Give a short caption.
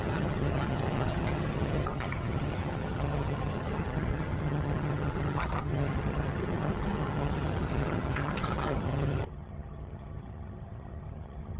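Diesel truck engine idling steadily.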